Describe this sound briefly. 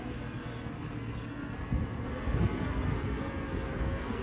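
2016 JCB 3CX backhoe loader's four-cylinder diesel engine revving up and down as the machine works its loader bucket into a sand pile and moves about.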